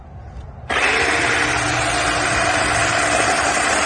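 Ryobi brushless battery chainsaw switched on about a second in, its electric motor and chain then running steadily at full speed.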